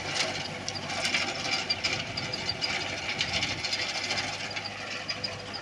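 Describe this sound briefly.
Tractor diesel engine running steadily under load while a reverse-rotation rotavator churns dry, grassy ground. Its blades throw soil and debris in a dense, continuous rattle.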